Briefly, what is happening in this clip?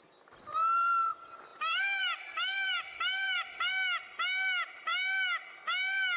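Indian peafowl calling: loud, honking calls in bouts.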